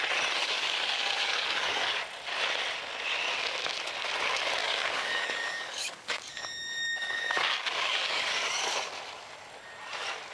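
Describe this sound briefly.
Electric Traxxas Stampede RC truck driving on snow on thumbtack-studded tires: a crackling crunch of the tyres and drivetrain that swells and fades as it speeds up and slows.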